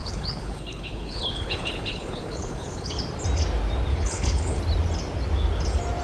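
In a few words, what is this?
bird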